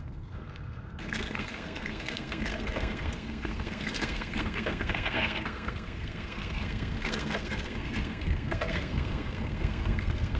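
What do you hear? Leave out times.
Mountain bike riding a dirt trail: tyres rolling and crunching over loose ground, the bike rattling, and wind buffeting the microphone.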